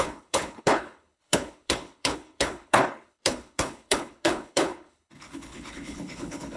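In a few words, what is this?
woodworking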